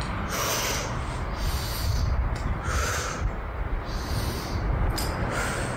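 A woman breathing hard from exertion, with short forceful exhalations about once a second and a low rumble underneath.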